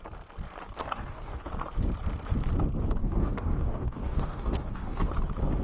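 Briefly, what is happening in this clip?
Mountain bike riding over a rocky gravel trail: tyres crunching over loose stones and the bike rattling, with wind buffeting the microphone.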